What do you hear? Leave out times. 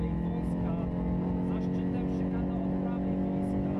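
Rally car engine under hard acceleration heard from inside the cabin: it pulls away.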